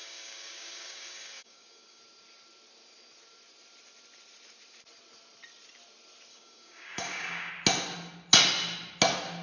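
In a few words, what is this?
hammer drill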